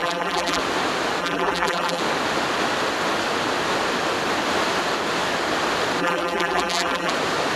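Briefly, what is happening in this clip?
Two small waterfalls splashing down into a rocky mountain stream: a steady, unbroken rush of water that does not change in level.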